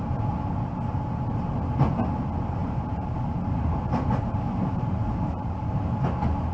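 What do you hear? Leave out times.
Newag Impuls electric multiple unit running, heard from inside the driver's cab.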